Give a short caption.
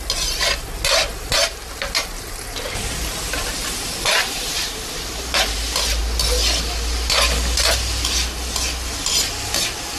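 Metal spatula repeatedly scraping and knocking against a wok as chopped pork and green chilies fry with a steady sizzle.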